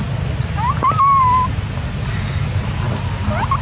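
A long-tailed macaque gives one pitched call about half a second in, rising and then held level for most of a second, with a few short chirps before it.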